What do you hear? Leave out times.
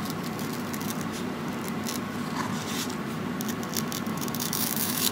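A banana leaf being cut and handled: faint scratching and rustling with scattered small clicks, over a steady low hum.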